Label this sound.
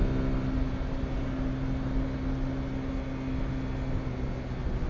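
motorcycle engine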